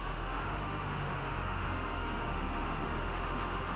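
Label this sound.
truck horn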